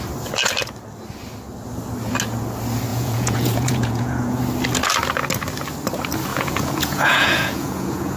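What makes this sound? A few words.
water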